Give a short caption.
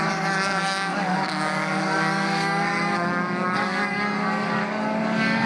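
Several race car engines running together as a group of cars drives past on a pace lap.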